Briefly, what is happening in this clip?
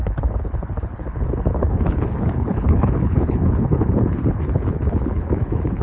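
Wind noise on the microphone at the open window of a moving car, rumbling and gusting unevenly.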